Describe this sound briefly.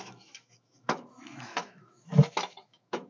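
Steel tube exhaust headers (Mustang headers) knocking and scraping against the pickup's frame and underbody as they are wiggled up into place by hand.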